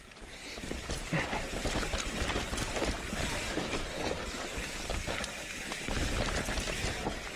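Mountain bike riding down a rough trail: tyres rolling on dirt with a continual rattle of small knocks and clicks from the bike, and wind rumbling on the camera microphone.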